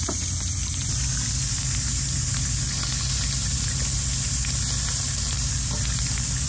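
Meat sizzling as it cooks: a steady hiss with faint crackles.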